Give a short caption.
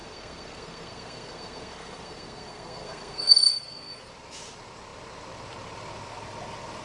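A heavy vehicle passing unseen.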